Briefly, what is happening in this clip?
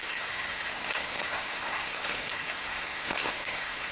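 Small hand tools working on a model truck's metal chassis: scattered clicks, taps and short scrapes of a screwdriver and nut driver on screws and nuts.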